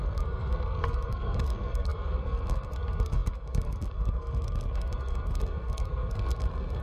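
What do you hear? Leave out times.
Steady, loud wind rush buffeting a handlebar-mounted action camera's microphone as a road bike rides along at speed, with the low rumble of moving air and road noise.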